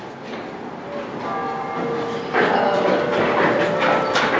Muhlenberg College Hillel, West Chew Street, Allentown, PA, USA - Inside Moyer Hall
Bell tower from inside Moyer Hall